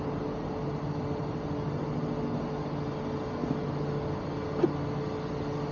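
Steady low mechanical hum of a running machine, holding a few fixed pitches over outdoor city background noise, with a single sharp click about four and a half seconds in.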